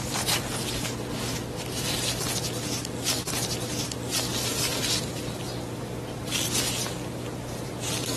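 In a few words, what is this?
fabric rustling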